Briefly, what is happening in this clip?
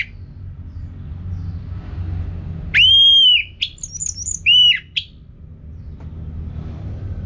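Orange-headed thrush singing.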